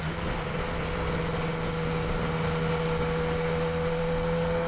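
Kawasaki ZX-10R inline-four engine running at a steady freeway cruise through its Graves race exhaust, its pitch nearly level and creeping up slightly later on, under heavy wind and road rush on the helmet-side microphone.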